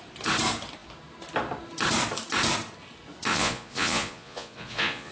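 Pneumatic nail gun firing nails into a wooden plank frame: about eight sharp shots at uneven intervals, each with a brief tail.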